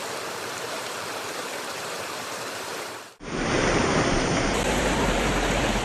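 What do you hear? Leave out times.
A rocky mountain stream rushing steadily: an even wash of water noise.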